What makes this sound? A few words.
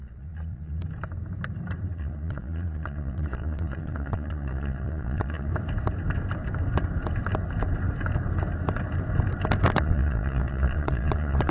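wind noise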